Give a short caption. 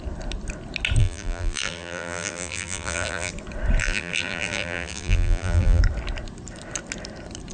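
Close-miked ASMR mouth sounds: a rapid, irregular run of sharp clicks, with soft low thumps here and there.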